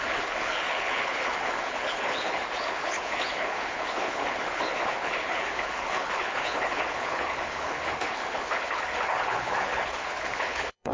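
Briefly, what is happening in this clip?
Distant freight train of container wagons running past on the track, a steady rumble and clatter of wheels on rail.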